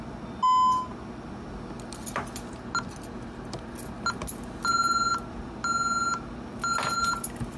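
Honeywell security-system keypad beeping: one loud beep about half a second in, then short beeps as keys are pressed. After the system is armed Away, the exit-delay warning starts: evenly spaced half-second beeps, about one a second. There are sharp clicks of fingers on the keypad near the end.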